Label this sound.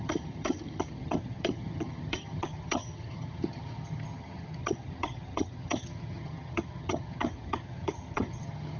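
axe chopping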